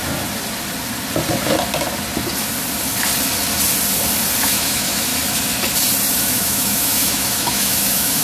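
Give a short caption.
Carrots and green beans sizzling steadily as they are stir-fried in a hot non-stick pan.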